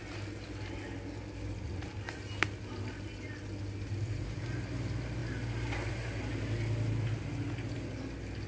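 Hand tossing and pressing chicken pieces in a plastic bowl of dry flour coating, with soft scrunching of the flour over a steady low hum. There is a single sharp click a little over two seconds in.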